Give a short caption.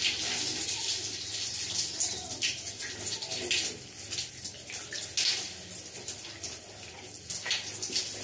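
Water poured from a plastic mug over long hair and splashing down, with irregular splashes and drips as hands rinse the wet hair.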